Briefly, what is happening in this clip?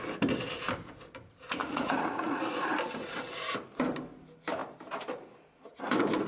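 A metal tube being worked through an access hole inside a light aircraft's wing, scraping and rubbing against the structure in three long stretches.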